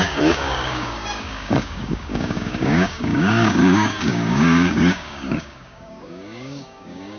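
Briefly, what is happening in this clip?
2017 KTM 125 SX's single-cylinder two-stroke engine revving hard, its pitch climbing and dropping again and again as the bike accelerates.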